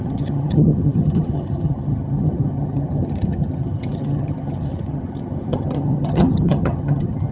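Metal clinks and scrapes of pliers working the nut on the service valve of a split air conditioner's outdoor unit, with a sharp knock about half a second in, over a steady low background rumble.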